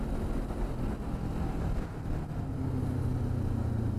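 Motorcycle engine running on the move, its note steadying in the second half, under heavy wind noise on the helmet microphone.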